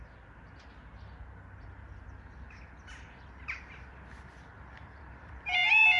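Level crossing audible warning alarm starting about five and a half seconds in: a loud, repeating two-tone warble that rises on each note, marking the start of the crossing's closing sequence as the amber road lights come on. Before it, a quiet outdoor background with a low rumble and a few short bird calls.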